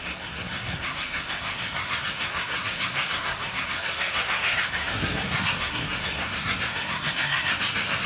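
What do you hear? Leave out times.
Union Pacific 844, a 4-8-4 steam locomotive, blows its steam whistle.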